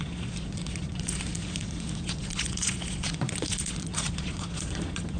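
Thick clear fishbowl slime with fishbowl beads being stretched and squeezed by hand, giving quiet, scattered crackles and crunchy clicks. The clicks come thickest in the middle.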